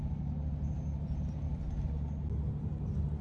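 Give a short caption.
Ride inside a city bus: a steady low drone from the bus's running gear with road noise.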